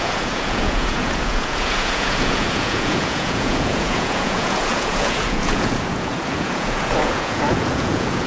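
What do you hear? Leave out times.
Surf washing onto a sandy beach: a steady rush of waves, with wind.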